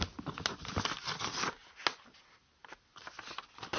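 Sheet of A5 copy paper rustling and crackling as hands fold and crease it, with a short quiet pause about halfway through.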